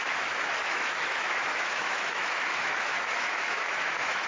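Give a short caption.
Audience applauding, a dense steady clapping that starts abruptly and holds at an even level without dying down.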